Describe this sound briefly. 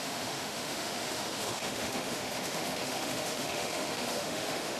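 Heavy rain falling steadily on a street, with a vehicle engine running faintly underneath.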